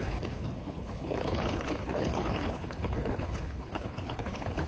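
Rolling suitcase wheels clattering over stone paving as a stream of quick clicks and rattles, over the steady rumble of a busy street.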